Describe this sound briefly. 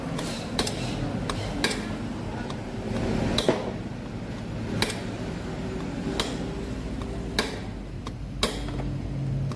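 A hammer tapping a steel bearing driver rod to drive a new ball bearing into the aluminium final-drive gear case of a Yamaha X-Ride scooter.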